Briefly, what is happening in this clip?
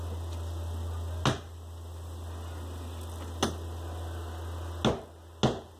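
Hammer blows knocking a metal tack strip into the sofa's wooden frame through the upholstery fabric.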